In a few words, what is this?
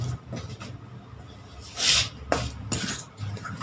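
clicks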